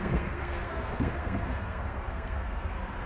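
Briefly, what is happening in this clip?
Steady low rumble and hiss of background noise.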